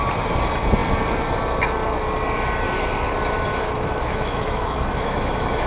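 Steady rush of wind on the microphone with BMX tyres rolling over packed dirt, and a light knock about half a second in.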